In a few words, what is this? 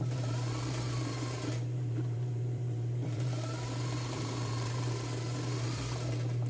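sewing machine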